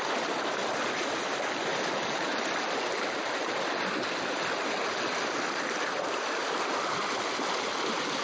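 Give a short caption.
Steady rushing wind noise, an even hiss without breaks, which the person filming takes to be the wind.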